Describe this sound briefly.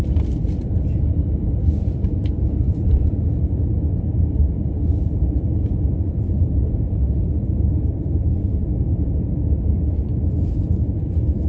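Steady low rumble of a commuter train running at speed, heard from inside the carriage: wheels on rail and running gear, with a few faint clicks.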